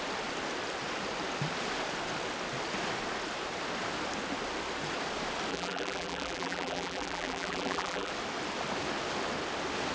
Sound effects > Natural elements and explosions
250710 20h21 Esperaza Bridge D46 Upstream MKE600
Subject : Recording the river from the D46 bridge. Looking upstream. Sennheiser MKE600 with stock windcover P48, no filter. Weather : Processing : Trimmed in Audacity.
11260, 2025, Aude, FR-AV2, Hypercardioid, July, MKE600, river, Shotgun-mic, Shotgun-microphone, Upstream, water